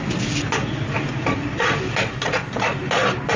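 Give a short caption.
Blended tomato sizzling in hot oil and fried onion paste in an aluminium pressure cooker, a steady frying hiss.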